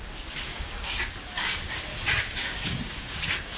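Gusty wind rumbling on the microphone, with a string of short, sharp sounds over it, roughly two a second.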